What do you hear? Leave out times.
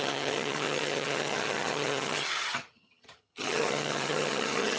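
Cordless drill boring holes into a wooden board, running at a steady speed in three long runs.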